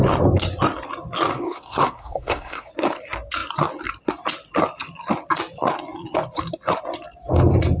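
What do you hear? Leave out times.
Close-miked chewing and crunching of crispy deep-fried catfish (lele krispy), a steady run of small crisp crackles as the battered fish is bitten, chewed and pulled apart by hand, with several louder crunching spells.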